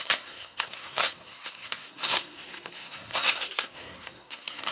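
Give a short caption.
Papaya leaves and stems being torn and snapped by hand, a run of sharp irregular snaps.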